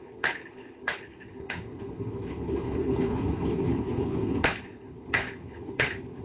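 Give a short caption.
Hand hammer forging a red-hot railroad spike on an anvil.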